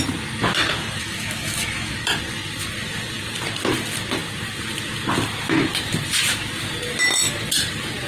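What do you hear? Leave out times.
Steel tire lever clinking and scraping against a spoked metal motorcycle rim while the tire bead is levered on over a new inner tube.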